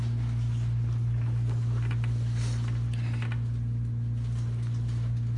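A steady, loud low hum that does not change in pitch, with faint scattered rustles and knocks over it.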